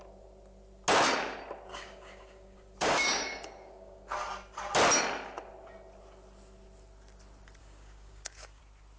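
Glock 17A Gen 4 9mm pistol firing three shots about two seconds apart, each with a long echoing tail, and steel targets ringing as they are hit. A few light knocks follow near the end.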